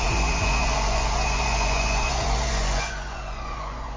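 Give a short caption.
Handheld electric circular saw running steadily as it cuts into a 2x3 board.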